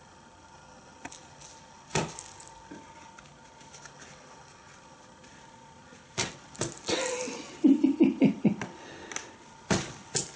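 Scattered sharp taps and rustles of a cat swatting the nylon roof of an IKEA BUSO kids' pop-up play tent from inside, knocking small pom-pom balls about on top. There is a quick flurry of taps and fabric rustling about six and a half to eight and a half seconds in.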